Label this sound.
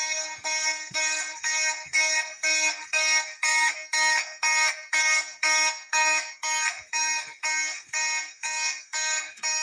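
fire alarm horn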